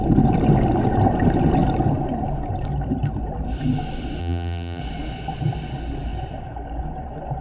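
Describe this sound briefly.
A scuba diver breathing through a regulator, heard underwater over a steady low water rumble: a gurgling rush of exhaled bubbles.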